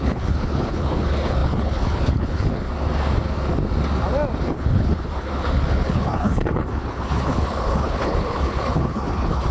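Steady low rumble with wind noise on the microphone, and a few brief faint calls about midway.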